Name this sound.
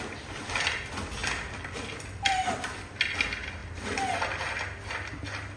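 snack bag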